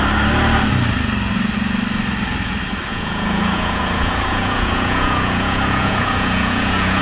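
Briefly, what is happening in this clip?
ATV engine running under throttle as it climbs over a rocky dirt trail, its note rising and falling with the throttle.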